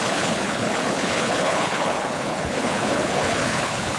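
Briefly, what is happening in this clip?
Fountain Geyser erupting: a steady rush of splashing water and venting steam, with wind buffeting the microphone.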